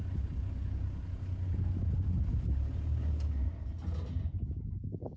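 Game-drive vehicle's engine running with a steady low drone, which fades away over the last second or two.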